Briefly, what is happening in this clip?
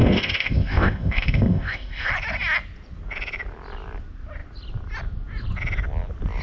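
A chorus of frogs croaking, many short calls overlapping in quick succession, over a low rumble.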